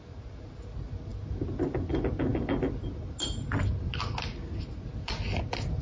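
Small metal spoon clicking against a small glass bottle and a ceramic dish as lacquer is scooped out: a few faint light clicks, a sharper click about three seconds in, then several more light taps.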